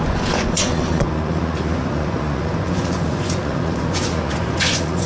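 A steady low machine hum, with a few short knocks and clicks over it; the sharpest knock comes about a second in.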